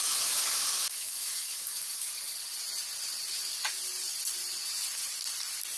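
Khoya gulab jamun balls deep-frying in ghee on a very low flame: a steady sizzle with scattered small pops. About a second in, the sizzle drops quieter and thinner.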